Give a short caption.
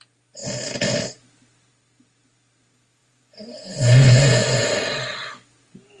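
A man making snoring noises: three noisy snoring breaths.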